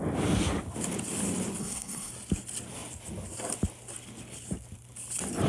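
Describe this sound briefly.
Scraping, rubbing and clicking of things being handled close to the microphone.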